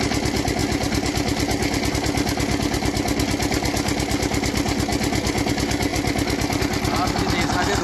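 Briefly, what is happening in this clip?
Stationary single-cylinder diesel engine running a sugarcane crusher by belt, giving a loud, steady, rapid knocking beat.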